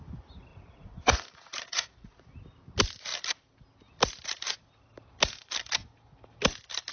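Integrally suppressed Browning BLR lever-action rifle in .300 Blackout firing five shots about a second and a quarter apart. Each muffled report is followed by a quick clack-clack of the lever being cycled to chamber the next round.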